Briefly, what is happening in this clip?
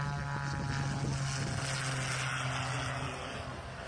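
Single-engine propeller airplane flying past.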